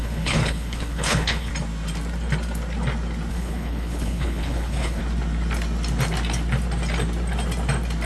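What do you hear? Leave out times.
Small tracked excavator's diesel engine running steadily, with an irregular series of metallic clanks and rattles from the machine as it moves.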